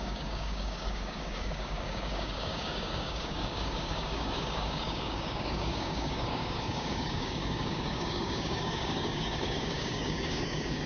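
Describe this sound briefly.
Compost-turning machine running steadily as it turns a windrow of mushroom compost.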